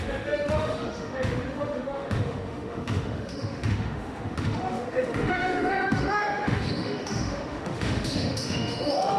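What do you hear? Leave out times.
A basketball being dribbled on a hardwood gym floor, with spectators' and players' voices echoing around the hall.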